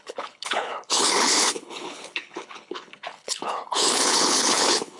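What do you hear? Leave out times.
Close-miked eating of spicy ramen.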